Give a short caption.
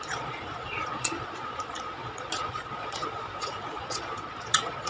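Soft, scattered wet clicks and squishes of people eating rice and curry with their fingers: chewing, lip smacks and fingers squeezing rice, over a faint steady high-pitched tone.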